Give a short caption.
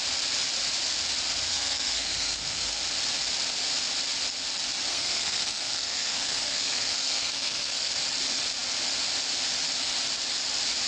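Hot oil sizzling steadily around Colombian corn buñuelos (corn-dough fritters) deep-frying in a pot at medium heat.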